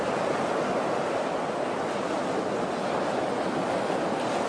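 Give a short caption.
A steady, even rushing noise like surf or wind, with no tune or beat.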